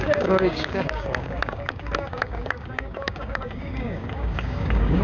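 Voices of spectators over a rapid run of sharp, evenly spaced clicks, about four a second, that stops about three and a half seconds in: a camera shutter firing in burst mode.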